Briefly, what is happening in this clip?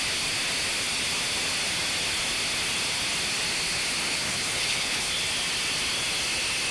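Blade 180 QX micro quadcopter's small electric motors and propellers whining steadily in flight, loud and close through its onboard camera's microphone. The high whine wavers a little in pitch as the motors change speed.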